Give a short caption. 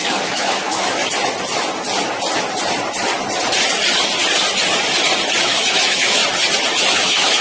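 Industrial egg-breaking machine running: a steady clatter of many fine, rapid clicks over a constant noise.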